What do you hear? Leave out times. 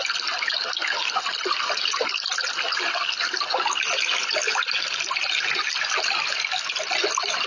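Running water, splashing steadily without a break.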